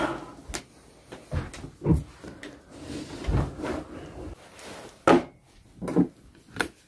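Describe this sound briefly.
Irregular knocks, clicks and clatter of objects being handled and set down on a wooden table.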